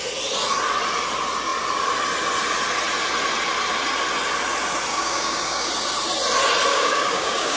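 Handheld hair dryer running steadily, a blowing hiss with a steady whine; briefly louder about six and a half seconds in.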